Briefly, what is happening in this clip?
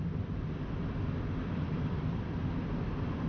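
ČD class 471 electric multiple unit running along the track.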